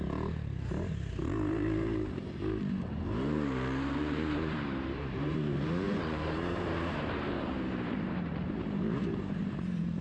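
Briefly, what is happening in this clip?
KTM 350 EXC-F's single-cylinder four-stroke engine heard on board while ridden hard, revving up and down with the throttle so the pitch keeps rising and falling.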